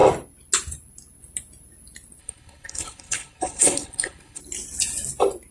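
Chewing of watery rose apple (tambis), broken by a few sharp clicks, the loudest near the start and about three and a half seconds in.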